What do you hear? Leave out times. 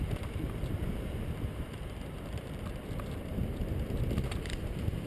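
Wind buffeting the microphone, mixed with tyre rumble on a rough paved path during a fast ride.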